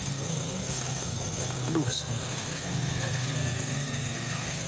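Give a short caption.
Steady outdoor night background: a constant high-pitched drone over a low hum.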